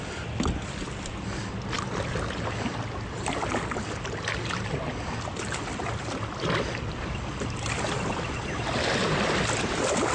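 Rushing water of river rapids heard from a kayak, growing louder toward the end as the boat runs into the rough water, with a few short knocks and splashes against the hull.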